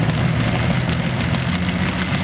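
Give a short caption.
An engine idling steadily: an even, low hum.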